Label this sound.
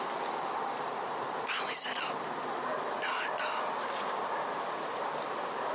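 insects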